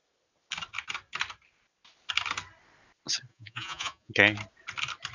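Computer keyboard being typed on: two short runs of keystrokes, starting about half a second in and again around two and a half seconds in.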